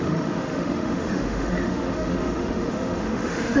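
Salon hood hair dryer running with a steady whir and a constant hum, loud enough that the person under the hood can't hear speech. A low rumble swells about one and a half seconds in.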